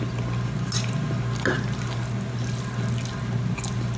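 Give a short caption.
Close-up wet chewing and eating sounds of saucy noodles, with small scattered clicks.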